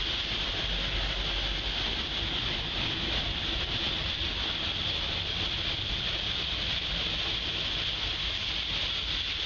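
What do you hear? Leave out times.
Heavy rain pouring onto a paved street and road, a steady, even hiss, with a low rumble coming and going underneath.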